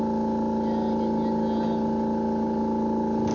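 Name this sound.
hum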